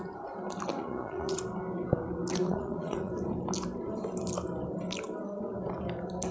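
Close-up wet squishing and smacking of eating by hand: fingers working masala rice on a steel plate, and chewing, in irregular short clicks a few times a second over a low steady hum.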